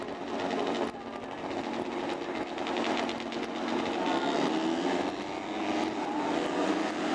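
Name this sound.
racing buggy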